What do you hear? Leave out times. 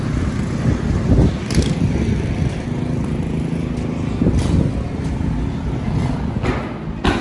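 Wind on the microphone in a snowstorm, giving a steady, uneven low rumble, with a few thumps.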